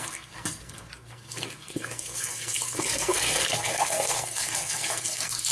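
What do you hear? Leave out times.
Tap water running through a hose into a stainless steel sink, splashing over a spoon and the basin as they are rinsed. It runs in two long stretches after a quiet start, with a short break between them.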